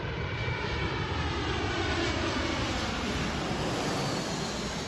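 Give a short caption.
Airbus A320 jet engines on landing approach passing low overhead.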